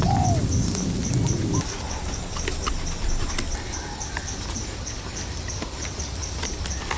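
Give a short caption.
An insect trilling steadily, a high, rapidly pulsing buzz.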